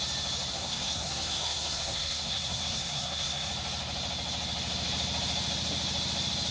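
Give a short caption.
Large belt-driven band saw running and cutting lengthwise through a red mahogany slab: a steady, loud low drone from the saw's drive with a constant hiss of the blade in the wood.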